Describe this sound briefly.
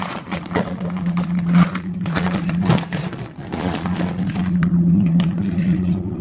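Dry, brittle mung bean vermicelli crackling and snapping as the hard bundles are handled, pressed and broken into a plastic bowl, with plastic packaging rustling. A steady low hum runs underneath.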